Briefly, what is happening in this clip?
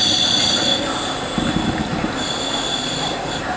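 Scuba diver breathing through a regulator underwater.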